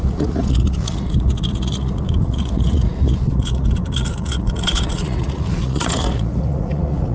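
Small metallic clicks, rattles and scrapes as a topwater plug's hooks are worked out of a speckled sea trout's mouth by hand, with a louder knock about six seconds in.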